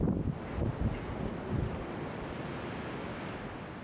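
Strong wind blowing across the microphone. Low, uneven buffeting in the first second or two settles into a steady rushing noise.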